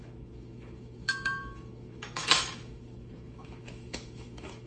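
Small metal spoon clinking against the blender jar: a tap with a short ringing tone about a second in, then a louder sharp clack about halfway through, as the spice is tapped off the spoon.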